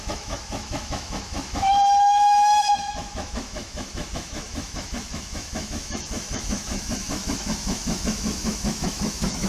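Steam tank engine L150 working a train of coaches, its exhaust beating in a fast even rhythm that grows louder near the end as it draws close. About one and a half seconds in it gives one steady whistle blast lasting over a second, the loudest sound.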